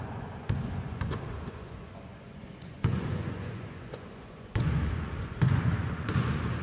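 A basketball bouncing and being caught on a hardwood gym floor: a string of irregular sharp thuds, each trailing off in the echo of a large hall.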